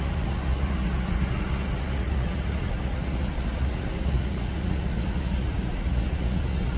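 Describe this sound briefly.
Distant Boeing 737-800's CFM56 jet engines running at taxi idle: a steady low rumble and hiss, with wind rumbling on the microphone.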